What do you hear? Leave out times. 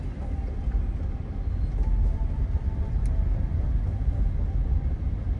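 A vehicle driving on a road.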